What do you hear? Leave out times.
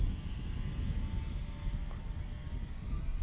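Mini electric RC warbird's motor and propeller whining as the plane takes off and climbs past, under a steady low wind rumble on the microphone.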